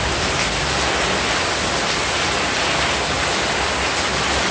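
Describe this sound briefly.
Heavy rain falling steadily, with water pouring off a roof edge and splashing onto a courtyard floor and potted plants.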